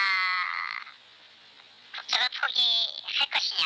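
A person speaking Korean in two phrases, with a pause of about a second between them.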